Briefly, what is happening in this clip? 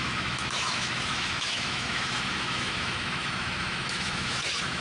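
Banana leaves rustling and crackling as they are wiped with a cloth and handled.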